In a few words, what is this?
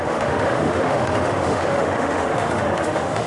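applause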